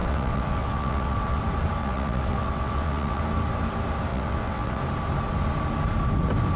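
Grade-crossing warning bell ringing as one steady high tone over a low rumble, which swells a little near the end as the freight train approaches.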